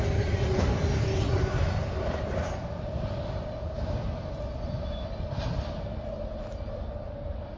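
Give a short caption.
Tail end of a double-stack intermodal freight train passing at about 60 mph: the rumble and clatter of the well cars' wheels on the rails, with a steady ringing note under it, fading away steadily as the last car goes by and the train recedes.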